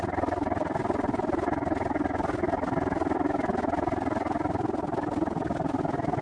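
Steady rushing noise of a bicycle in motion: wind and rolling noise on the camera's microphone, even and unbroken throughout.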